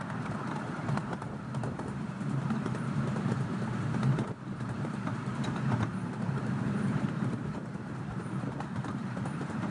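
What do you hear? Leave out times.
Steady rumble and clatter of a 10¼-inch gauge miniature steam train running along the track, heard from a passenger car behind its 4-6-2 steam locomotive.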